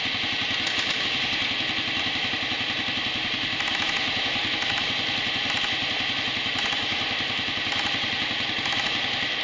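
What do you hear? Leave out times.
Many machine guns firing at once in long automatic strings, the rapid shots blurring into one continuous, loud stream of gunfire that saturates the action camera's microphone.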